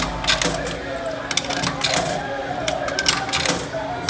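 500-won coins fed one after another into the coin slot of a laundromat sneaker dryer, each clinking as it drops through the coin mechanism, about every half second.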